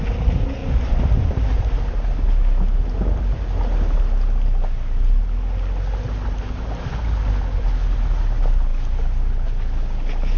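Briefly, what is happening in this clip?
Engine running under heavy wind noise on the microphone: a steady, deep rumble with a low engine drone beneath it.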